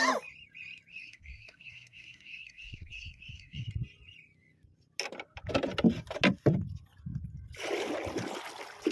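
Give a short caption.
Fishing rod and spinning reel being handled close up.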